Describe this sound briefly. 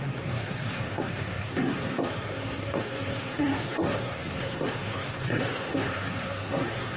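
Onions, garlic and chopped tomatoes sizzling in a non-stick kadai while a wooden spatula stirs them.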